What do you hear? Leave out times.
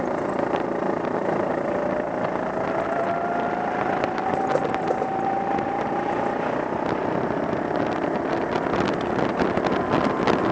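Go-kart engine running hard under the driver's seat as the kart laps the track.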